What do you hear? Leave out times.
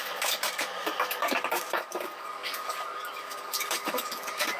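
Hand work on a plasterboard and stud-wall job.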